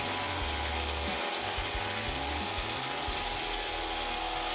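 Industrial thickness planer running and planing a wide wooden board, a loud, steady machine whir of the cutterhead taking wood off.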